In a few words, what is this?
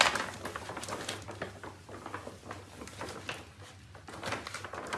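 plastic bag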